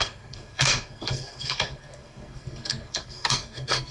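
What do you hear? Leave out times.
Metal screwdriver tip prying and scraping at parts on a circuit board: irregular sharp clicks and short scrapes, about ten in all.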